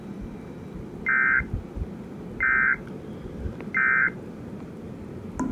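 Emergency Alert System end-of-message signal: three short bursts of SAME data tones, each a fraction of a second long and about 1.3 seconds apart, heard over a radio web stream through a laptop speaker. They mark the end of the severe thunderstorm warning broadcast.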